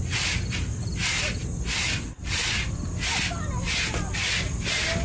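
Broom sweeping a floor: a steady run of about nine short swishing strokes, roughly one every two-thirds of a second.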